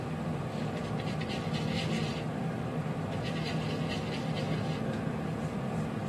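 Soft scratching of paintbrush bristles working acrylic paint, in two spells of quick strokes, over a steady low hum.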